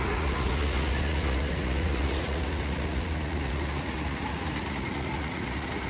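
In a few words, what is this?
truck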